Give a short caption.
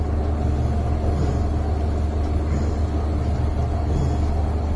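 A steady low mechanical hum from a running motor, unchanging throughout, with a few steady tones over a deep drone.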